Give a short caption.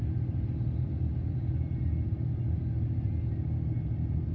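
Steady low rumble of a car driving at road speed, heard from inside the cabin: road and engine noise.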